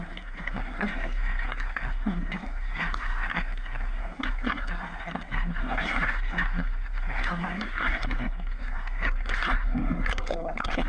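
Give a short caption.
Sea water sloshing and splashing around a surfboard as the surfer paddles and bobs on it, heard close up and muffled, with constant churning and small irregular surges.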